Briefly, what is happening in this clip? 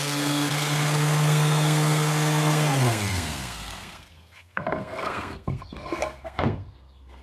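DeWalt DWE6423 random orbit sander running steadily on reclaimed pine boards: motor hum with the rasp of the abrasive pad on the wood.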